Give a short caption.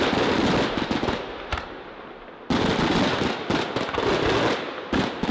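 Fireworks display.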